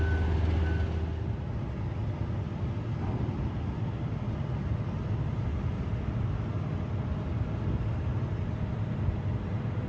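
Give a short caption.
Heavy diesel construction machinery running steadily.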